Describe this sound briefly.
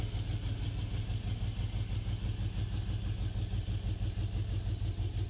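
1949 Studebaker pickup rat rod's engine idling steadily, a deep, even pulsing exhaust note.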